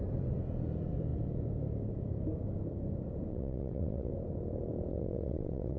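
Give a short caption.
Steady low rumble of a vehicle driving slowly in traffic: engine and road noise picked up by a camera mounted on it.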